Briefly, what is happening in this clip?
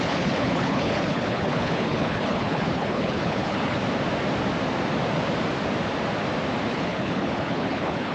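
Heavy sea surf breaking over a rocky shore.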